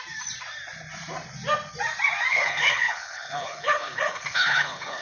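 Gamecocks crowing, short calls coming again and again and overlapping one another.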